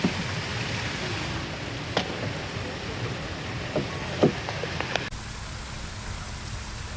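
Spillway water rushing steadily, with a few brief knocks. The rushing sound changes abruptly about five and a half seconds in.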